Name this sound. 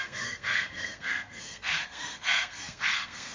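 breathing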